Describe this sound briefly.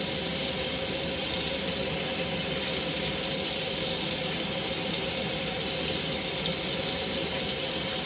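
Kitchen tap running steadily into a stainless-steel sink, the stream splashing in the basin.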